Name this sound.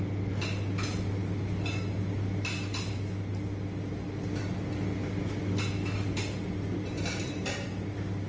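cling film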